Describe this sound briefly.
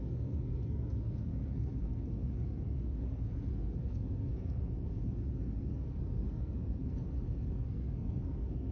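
Jet airliner's engines and rolling rumble heard inside the passenger cabin during the takeoff roll, a steady, loud, deep roar.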